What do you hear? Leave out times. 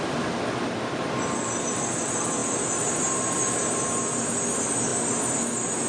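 An N700A Shinkansen train slowing to a stop alongside the platform, with a steady, loud rumble throughout.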